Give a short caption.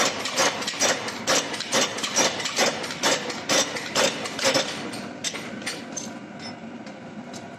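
Power hammer pounding a red-hot Damascus steel billet.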